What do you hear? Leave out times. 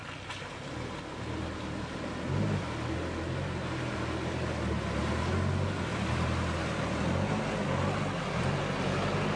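A four-wheel drive's engine revving up and down as it churns through deep mud ruts, with mud and water splashing under the tyres.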